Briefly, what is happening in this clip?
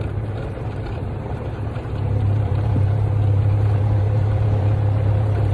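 Golf cart driving along, its engine running with a steady low hum.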